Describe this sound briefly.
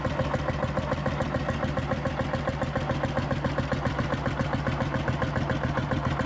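Lanz Bulldog D7506's single-cylinder two-stroke hot-bulb engine running with a fast, even beat.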